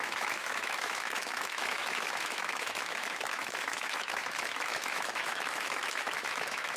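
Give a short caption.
Studio audience applauding, a dense and even clapping of many hands.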